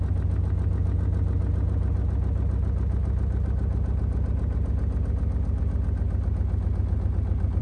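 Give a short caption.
Hotpoint Ariston Aqualtis washer dryer on spin with a single soaking-wet hoodie as the load: the drum pounds in a deep, fast, steady rhythm and the cabinet shakes from the unbalanced load.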